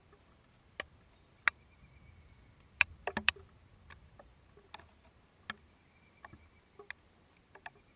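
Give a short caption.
Raindrops striking a GoPro's waterproof housing.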